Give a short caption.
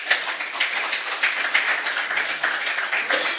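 Audience applauding.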